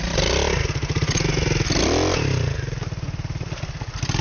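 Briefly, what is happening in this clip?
Pit bike's small single-cylinder four-stroke engine heard close up from the rider's own bike, its pitch rising and falling as the throttle is worked on a dirt trail, with rattles from the bike.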